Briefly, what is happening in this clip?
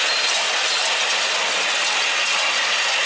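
Positive-and-negative-twist barbed wire machine running, its mechanism clattering steadily.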